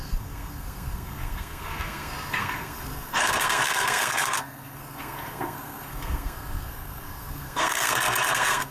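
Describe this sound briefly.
Electric arc welding in short runs.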